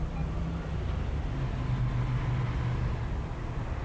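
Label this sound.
road traffic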